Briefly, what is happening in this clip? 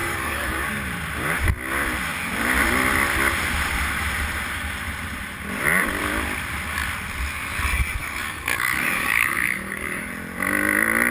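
Honda motocross bike's engine revving hard and falling off again and again as the rider works the throttle and shifts gears, heard from on board. A few sharp thumps break in along the way.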